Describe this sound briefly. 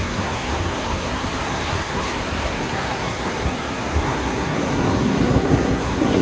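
Steady rushing of whitewater rapids in a man-made rafting channel, with some wind on the microphone.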